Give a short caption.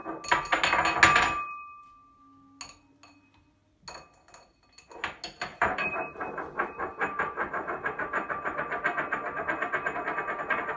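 Small white ceramic bowl spun on a kitchen countertop by an African grey parrot, rattling quickly with a faint ring as it wobbles.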